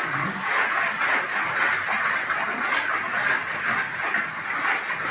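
Old plaster wall being rubbed down by hand with a hand tool, a continuous scratchy rasp that swells and dips with the strokes.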